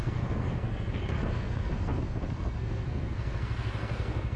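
Bajaj Dominar 400's single-cylinder engine running at low revs in third gear at a slow road speed, heard from the rider's seat, with an even pulsing beat that grows clearer near the end.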